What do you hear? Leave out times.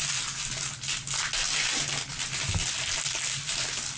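Foil wrappers of Panini Prizm Breakaway trading-card packs crinkling and tearing as the packs are handled and ripped open, in irregular rustles with sharp little crackles. A faint steady low hum runs underneath.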